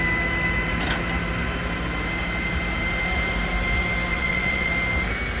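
Flatbed tow truck's engine running steadily with a low rumble and a constant high whine, which steps down slightly just after the start and cuts off near the end.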